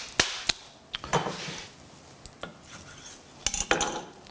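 Kitchen clatter: three sharp clicks of a knife and plate, then a quick cluster of knife taps on a wooden cutting board near the end.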